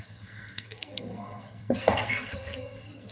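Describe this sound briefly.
A spoon scraping and clinking lightly against a metal pot as wet mutton masala is laid and spread over cooked rice for biryani, in a few short separate strokes.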